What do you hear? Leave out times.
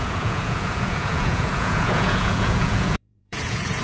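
Road traffic running on a waterlogged street.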